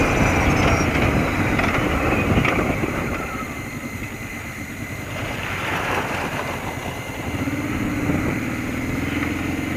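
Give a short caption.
Kawasaki Brute Force ATV engine running steadily while riding a gravel trail.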